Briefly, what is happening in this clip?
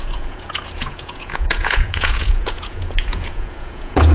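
Carbonated soda poured from a plastic bottle into a glass, with a steady fizzing crackle of small pops.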